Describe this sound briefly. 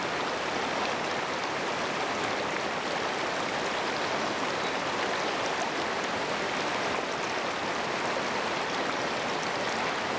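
Shallow rapids of a rocky river rushing and splashing close by, a steady full rush of white water over stones with no let-up.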